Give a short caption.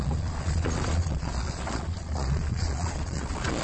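Wind buffeting the microphone in a steady low rumble, with faint rustling and a few soft knocks as the nylon fabric and frame of a flip-over ice shelter are handled.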